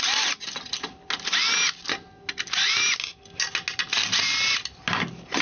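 Cordless drill/driver backing out Phillips head screws from the headlight's plastic reflector bracket: about five short runs, each motor whine rising in pitch and then holding, with clicks and knocks of handling between them.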